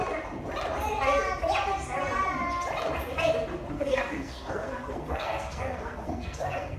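A woman's wordless improvised vocalizing into a microphone: quick, broken voice sounds that slide up and down in pitch, with no words.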